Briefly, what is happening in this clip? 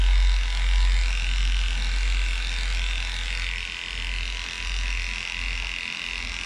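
Heiniger electric dog clipper running steadily while shaving matted coat from a dog's belly, giving a constant high buzzing hum.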